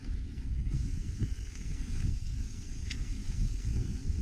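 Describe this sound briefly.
Wind rumbling on an action camera's microphone during a mountain bike ride.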